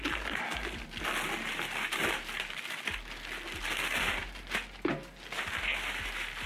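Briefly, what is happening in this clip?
A new Hoosier tire's purple plastic wrapper crinkling and tearing in several bursts as it is stripped off by gloved hands, with a few light knocks.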